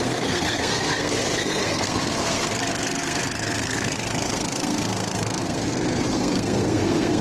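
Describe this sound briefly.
Racing karts' small engines running at high revs as they lap the circuit, their pitch rising and falling through the corners.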